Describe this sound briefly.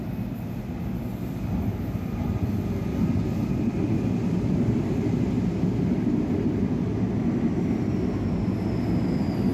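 Red CPTM electric commuter train running in alongside the platform, a loud steady rumble of wheels and motors.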